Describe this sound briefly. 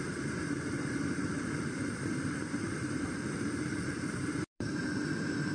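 Propane gas torch burning steadily in a furnace made from an LPG cylinder, a constant hiss: a low-temperature firing to cure the furnace's perlite and refractory-mortar lining.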